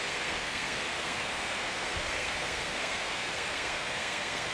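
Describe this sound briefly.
Strong, heavy rain falling steadily through the forest canopy, a dense even hiss.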